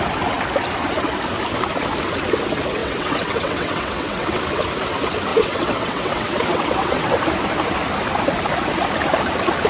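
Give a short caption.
Water of a rocky stream running over rock slabs and small cascades, a steady rush with a few faint knocks now and then.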